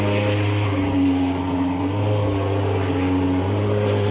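Gasoline thermal fogging machine running while it puts out insecticide fog against mosquitoes. It gives a steady engine drone whose pitch shifts slightly now and then.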